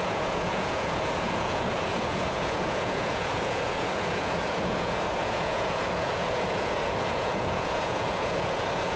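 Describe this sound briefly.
ET2M electric commuter train running steadily along the line: an even, continuous rush and rumble of wheels on rails.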